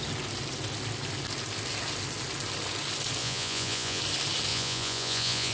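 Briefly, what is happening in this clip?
Marinated chicken pieces sizzling in hot cooking oil on a grill pan, a steady hiss.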